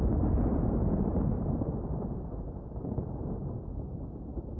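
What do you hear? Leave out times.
Rolling thunder.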